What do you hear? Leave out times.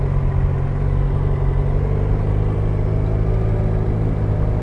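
Yamaha XJ6 Diversion F motorcycle's inline-four engine running at low revs while riding slowly, its pitch rising and falling a little, with road and wind noise.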